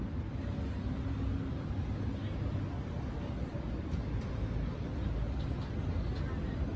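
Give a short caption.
Steady low rumble of outdoor city ambience, heaviest in the bass, with no distinct events.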